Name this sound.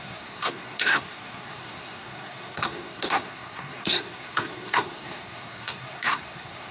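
spatula stirring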